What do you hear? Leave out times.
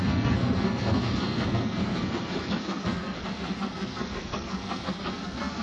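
Steam-hauled passenger train pulling away.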